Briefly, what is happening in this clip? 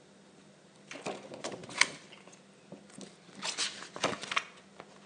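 Clear plastic file folders rustling and crinkling as they are handled, lifted and laid down, in irregular bursts with a few sharper clicks.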